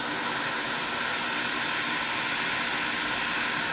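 Quick 861DW hot air rework station blowing a steady hiss of hot air onto a circuit board, with a faint steady tone under it. The hot air is melting the solder under shorted D-pak MOSFETs so they can be lifted off.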